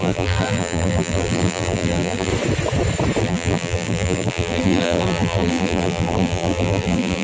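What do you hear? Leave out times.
Indistinct voices over steady background noise.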